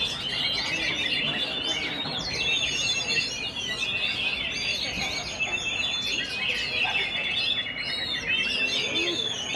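Caged Oriental magpie-robins singing several at once: a dense, unbroken tangle of loud whistles, rapid trills and quick rising and falling notes.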